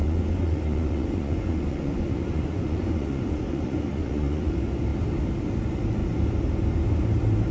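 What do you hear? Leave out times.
Steady low rumble of a moving vehicle, with road and engine noise heard from inside the vehicle as it drives along the highway.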